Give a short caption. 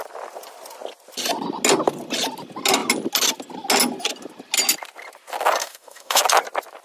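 Steel scaffold tubes and fittings clanking and knocking as the scaffold is built up: a string of irregular sharp metallic clinks and knocks, some ringing briefly.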